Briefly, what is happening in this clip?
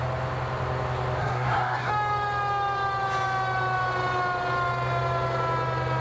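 Antique fire trucks passing with engines running in a steady low drone while their sirens wail.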